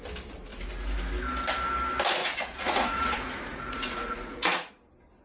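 Plastic and metal clattering, scraping and clicking as a CRT television's main circuit board is worked loose from its plastic chassis rails and its parts pulled free. There are several sharp knocks, and the sound cuts off abruptly about a second before the end.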